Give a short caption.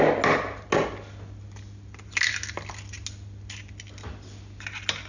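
A raw egg knocked against a plastic mixing bowl to crack it.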